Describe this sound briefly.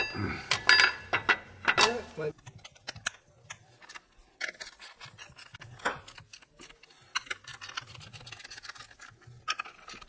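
Metal clicking and clinking as clutch pressure-plate bolts are threaded in and gradually tightened against the flywheel.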